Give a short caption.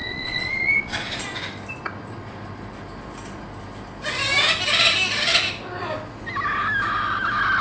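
White cockatoo calling: scattered squawks and short whistles.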